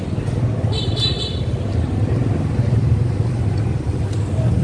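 Steady low rumble of street traffic, with a brief high-pitched tone about a second in.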